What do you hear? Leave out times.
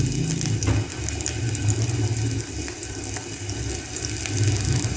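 Garlic-ginger paste frying in oil in a pan.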